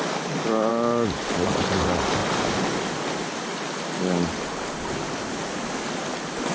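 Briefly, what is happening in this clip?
Small sea waves washing in over shoreline rocks close by, with wind buffeting the microphone.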